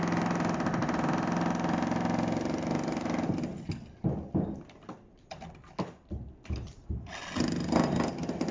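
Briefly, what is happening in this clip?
Dongcheng electric demolition hammer chiselling a hard concrete floor slab, running in long steady spells.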